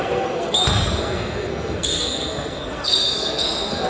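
Basketball sneakers squeaking on a hardwood gym floor: three short, high squeaks, with a basketball thudding on the floor about a second in. Voices carry through the hall underneath.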